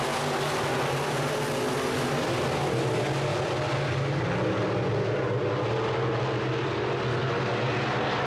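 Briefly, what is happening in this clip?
A field of Sport Mod dirt-track race cars running at racing speed, their V8 engines blending into a loud, steady drone.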